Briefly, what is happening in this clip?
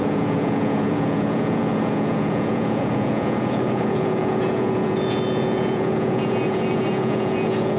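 Inside a 2012 Gillig BRT transit bus cruising on the highway: the Cummins ISL inline-six diesel and Allison B400R automatic transmission give a steady drone with a couple of steady tones in it, over road and tyre noise.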